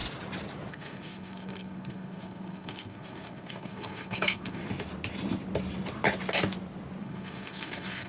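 A square of designer paper being folded and creased by hand on a craft mat: scattered soft rustles and taps, the sharpest one about two-thirds of the way through.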